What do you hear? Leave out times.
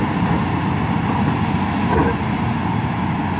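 Kobelco SK380XD LC excavator running steadily while its swing, boom and arm are worked in a function check after solenoid valve refitting, the engine and hydraulics humming evenly.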